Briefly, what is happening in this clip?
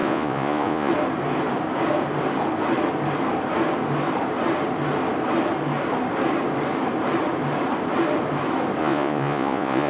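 Focus Alpha-Jet A2 UV printer running a print job on a mug in its rotary jig.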